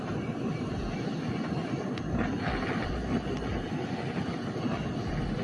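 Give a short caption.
Handheld gas blowtorch running with a steady, loud rushing hiss as its flame is played over a scooter carburetor.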